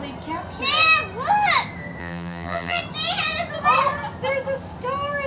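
Adults and children exclaiming and whooping excitedly at the total solar eclipse, with high, sliding cries that rise and fall, one steep rising-and-falling cry about one and a half seconds in.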